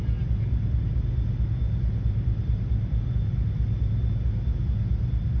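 Steady, loud low rumble, continuous and unbroken, with a faint thin high whine held on one note above it.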